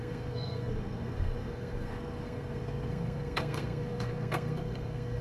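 Steady low background hum with a few faint clicks about three and four seconds in, the small sounds of a thin wire being handled over a circuit board.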